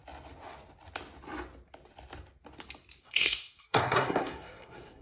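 Utility knife blade drawn along the edge of a cardboard box, slitting its plastic wrap in faint scratchy strokes, with a loud sharp hiss of the cut about three and a half seconds in. Just after, a sudden rustle of the plastic wrap that fades.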